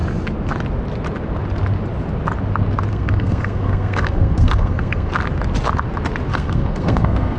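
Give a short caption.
Footsteps on a gravelly, muddy creek bank: a string of irregular crunches and clicks.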